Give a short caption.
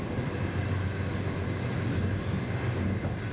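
Train running, heard from inside the passenger car: a steady rolling rumble with a low hum and a few faint clicks from the wheels.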